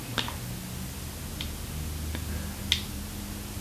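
A knife blade shaving small bits off a triangular Maped eraser, heard as a few faint, scattered clicks, the clearest about three seconds in, over a faint low hum.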